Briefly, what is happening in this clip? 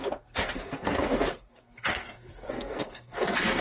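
Plastic toys and a cardboard toy box being handled and dropped into a plastic storage bin: irregular rustling and clattering.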